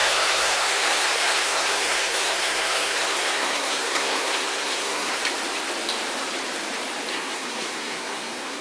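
Steady rain, fading out gradually, with a few faint scattered drips.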